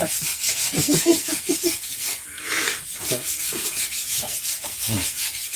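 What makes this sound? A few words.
sanding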